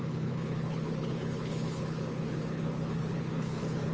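A steady low mechanical hum like a running engine, even in level throughout.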